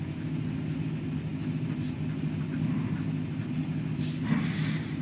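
Gold-plated steel fine nib of a Pelikan M200 fountain pen writing on lined notepad paper: faint strokes of the nib, the clearest about four and a half seconds in, over a steady low hum.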